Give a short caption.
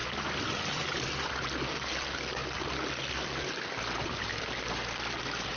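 Water rushing and churning steadily as a large whirlpool vortex drains down through a hole.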